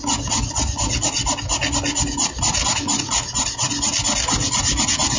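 Soft 6B graphite pencil scratching across drawing paper in quick back-and-forth shading strokes, several a second, under light hand pressure.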